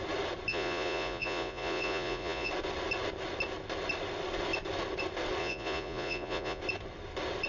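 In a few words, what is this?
phone app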